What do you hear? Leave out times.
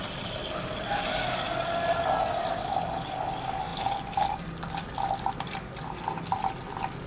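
Water pouring in a steady stream into a large plastic water bottle, the pitch of the filling rising slowly as the bottle fills up.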